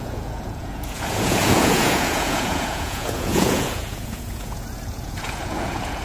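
Small waves breaking and washing up on a sandy beach, the wash swelling louder a little over a second in and again a couple of times after, with wind on the microphone.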